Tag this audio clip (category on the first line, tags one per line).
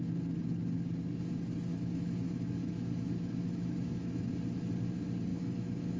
Sound effects > Objects / House appliances
air-fryer
beep
Phone-recording
press
run
start
stop